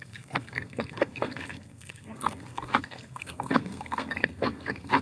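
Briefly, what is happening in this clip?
A person eating raw octopus tentacles: wet chewing, biting and mouth smacks, heard as a dense, irregular run of sharp sticky clicks.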